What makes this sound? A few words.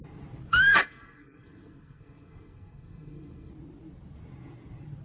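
muntjac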